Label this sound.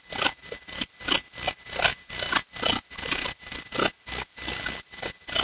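crackling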